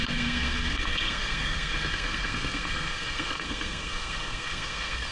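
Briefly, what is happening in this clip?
Steady low background rumble and hum.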